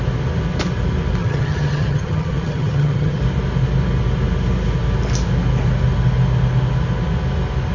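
A steady low hum, with one light click about half a second in.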